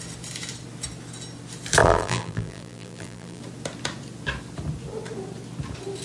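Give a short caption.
Chinese cleaver chopping bell pepper on a plastic cutting board: irregular knocks of the blade striking the board, in short runs with pauses between.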